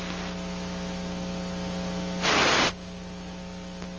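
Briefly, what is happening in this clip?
Dead television broadcast feed.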